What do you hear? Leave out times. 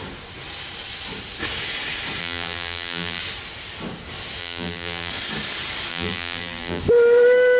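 Beyer Peacock 2-4-0 narrow-gauge steam tank engine pulling away with its train, its cylinder exhaust and open drain cocks giving a repeated hissing of steam.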